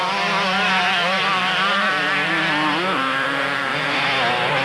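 Several two-stroke 125cc and 250cc motocross bikes racing, their engines revving up and down in pitch, with one rising sharply about three seconds in.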